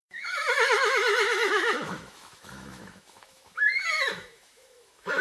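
Horse whinnying: a long quavering neigh that falls in pitch, then a shorter call that rises and falls about three and a half seconds in, and a brief burst near the end.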